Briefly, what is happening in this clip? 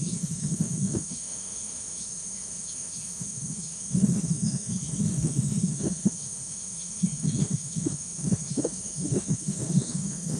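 Steady, high-pitched drone of insects calling in the grass, unbroken throughout.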